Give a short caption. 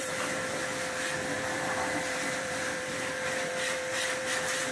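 APR electric pressure washer running steadily, a constant motor hum under the hiss of its water jet, as it blasts caked, cement-like dirt off a scooter without soap.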